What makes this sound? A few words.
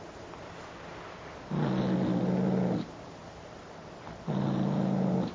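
kitten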